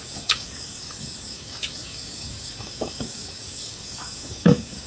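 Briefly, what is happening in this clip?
Close-up eating sounds: a man eating rice and boiled chicken with his fingers, scattered short clicks and smacks of chewing and of fingers working rice on a plastic tray.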